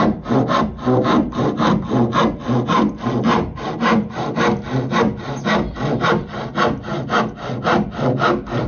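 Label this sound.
hand saw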